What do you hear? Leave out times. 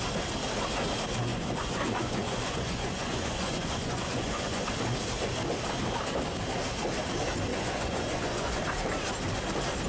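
Canadian National No. 89 steam locomotive running with a steady rumble of wheels on the rails.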